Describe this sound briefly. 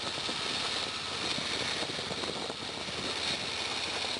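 Vehicle engine running steadily while the vehicle moves slowly.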